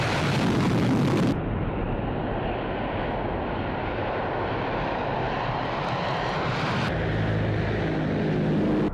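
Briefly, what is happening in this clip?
Jet engines of Tu-160 bombers at full takeoff power with afterburners lit, a loud continuous rumble and rush from aircraft on the takeoff run and climbing away.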